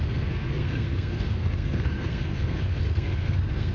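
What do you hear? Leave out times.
Long mixed freight train of autoracks, covered hoppers and boxcars passing at speed: a steady rumble with the clatter of the cars' wheels over the rail joints.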